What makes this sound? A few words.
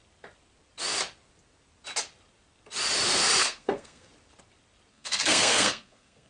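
cordless drill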